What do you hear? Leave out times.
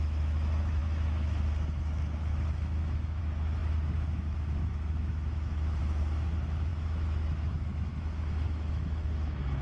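International Harvester 955 tractor's diesel engine running steadily under load while pulling a plough.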